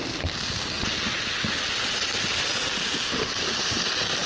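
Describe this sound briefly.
Trout fillets sizzling in butter in a frying pan over an open fire: a steady hiss with scattered small pops.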